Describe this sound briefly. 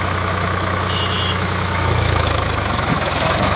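HMT 5022 tractor's diesel engine working under load while stuck in mud, its note swelling louder several times as the throttle is opened to drive the rear wheels out.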